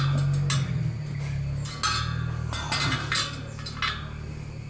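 A ring-type spoke key clicking and clinking against bicycle spokes and nipples as the right-side spokes are tightened to true the rim: several short, sharp metal ticks a second or so apart, over a low steady hum.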